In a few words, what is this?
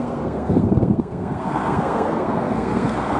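truck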